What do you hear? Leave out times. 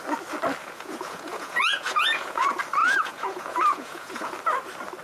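Six-day-old husky puppies squeaking and whimpering while they nurse.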